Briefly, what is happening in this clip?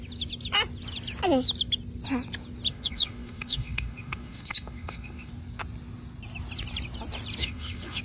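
Young chicks peeping: a continuous stream of rapid, high-pitched peeps, with a few louder calls that slide down in pitch.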